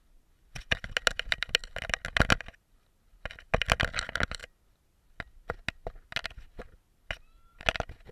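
Scratching and crackling handling noise right on a small action camera strapped to a rooster, as a hand and feathers rub against it. There are two long bursts of rubbing, then a run of separate sharp clicks, with a faint short rising chirp near the end.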